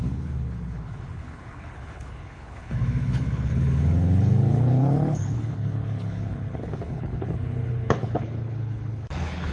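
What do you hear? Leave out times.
Car engines accelerating hard through the gears.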